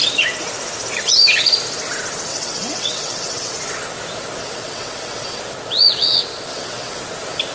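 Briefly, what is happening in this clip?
Songbirds singing.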